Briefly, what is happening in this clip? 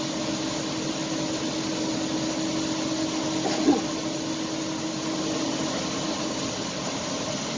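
Claas combine running while it unloads grain through its unloading auger into a grain cart: a steady engine and machinery drone with the hiss of grain pouring out of the auger spout.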